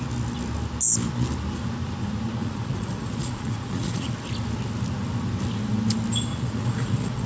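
Hummingbirds giving sharp, very high-pitched squeaky chips: one loud one about a second in, then fainter ones scattered through. A steady low hum runs beneath them.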